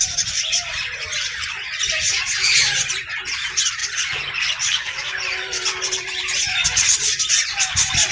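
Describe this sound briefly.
A flock of budgerigars chattering and squawking continuously, many birds warbling and chirping over one another.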